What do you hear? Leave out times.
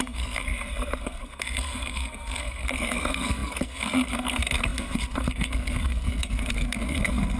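Wind buffeting the microphone of a GoPro Hero camera carried on a mountain bike at speed, a heavy steady rumble, mixed with rattles and knocks from the bike going over a rough dirt trail.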